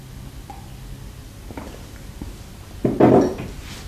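A ceramic tea mug set down on a wooden windowsill with a short clunk about three seconds in, after a quiet stretch with a few faint small clicks.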